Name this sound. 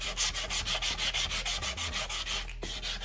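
sandpaper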